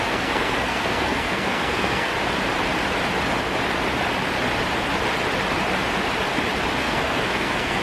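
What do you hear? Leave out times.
Water rushing steadily over a rock slab at a small waterfall, an even hiss with no breaks.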